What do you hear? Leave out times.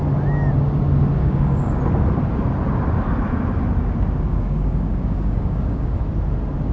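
Steady traffic noise.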